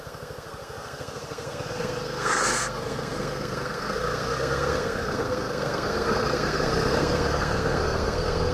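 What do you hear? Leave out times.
Suzuki Gixxer's single-cylinder engine ticking over with even low pulses.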